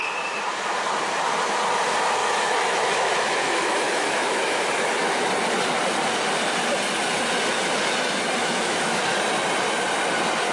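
Freight train of open wagons rolling through the station, a steady loud rush of wheels on rails with clickety-clack. There is a brief high squeal just after it starts.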